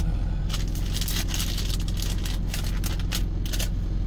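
Truck engine idling with a steady low hum inside the cab, with irregular crinkling as the sandwich's wrapping is handled and opened.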